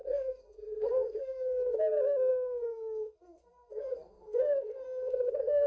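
Puter dove (domestic Barbary dove) cooing: two long, slowly falling coos, the second beginning about four seconds in.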